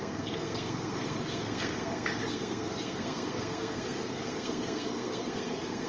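Steady outdoor background noise with a few faint, short chirps about one to two seconds in.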